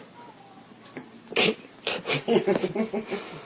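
A single sharp sneeze about a second in, followed by soft, low voice sounds.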